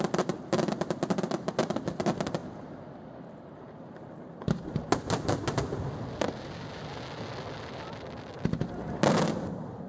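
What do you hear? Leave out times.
Aerial fireworks display.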